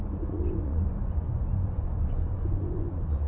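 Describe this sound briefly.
Wild birds calling.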